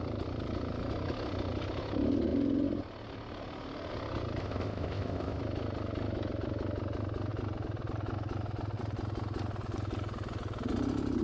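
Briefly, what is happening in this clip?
Beta Xtrainer two-stroke dirt bike engine running steadily at low revs.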